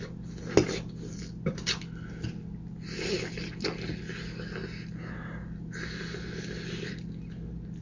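Cutlery clinking on dishes during a meal: a handful of light, scattered clicks and knocks, with some softer rubbing and scraping between them.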